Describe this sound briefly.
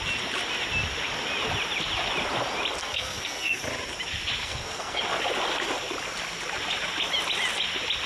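Mud and water splashing and sloshing as African elephants wallow, with bird calls in the background.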